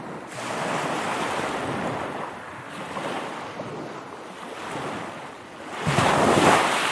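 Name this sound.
sea waves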